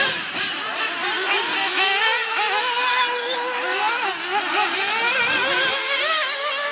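Several 1/8-scale nitro RC buggies' small two-stroke glow engines buzzing at high pitch, overlapping, each rising and falling in pitch as the cars accelerate and brake around the track.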